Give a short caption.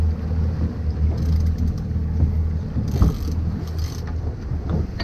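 Boat engine running with a steady low hum, broken by scattered knocks, two of them sharp and loud.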